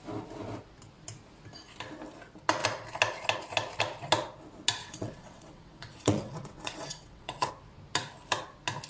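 Metal spoon stirring a thick, wet cocoa batter in a glass bowl: soft scraping at first, then quick repeated clinks of the spoon against the glass from about two and a half seconds in, with one duller knock around the middle.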